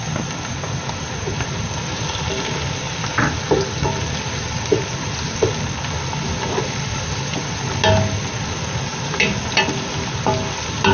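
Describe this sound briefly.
Sliced onion, garlic and ginger paste sizzling steadily as they fry in oil in a large nonstick pot.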